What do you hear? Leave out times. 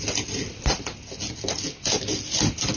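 Sellotape being cut and torn off a taped-down package: irregular tearing and crackling with sharp clicks.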